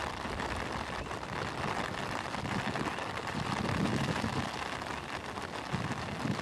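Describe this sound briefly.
Steady rain falling into shallow puddles and waterlogged grass, an even patter and hiss of drops hitting water.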